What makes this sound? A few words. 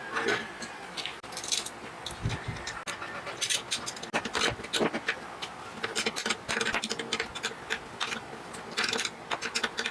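metal clicks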